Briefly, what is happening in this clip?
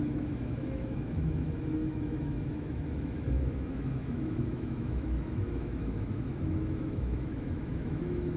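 Jeep Wrangler running, heard from inside the cab as a steady low rumble.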